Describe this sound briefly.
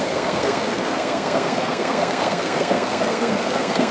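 Stream water flowing steadily over stones.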